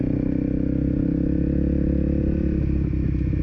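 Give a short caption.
Honda CRF250L dual-sport motorcycle's single-cylinder engine pulling away and running under way.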